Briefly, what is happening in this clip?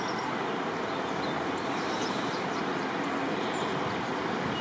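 Small creek flowing: a steady, even rush of running water, with faint short high chirps here and there.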